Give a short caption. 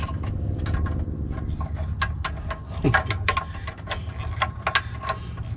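Hand tools clicking and clinking against metal on a car's underside, in an irregular run of sharp clicks, over a steady low hum.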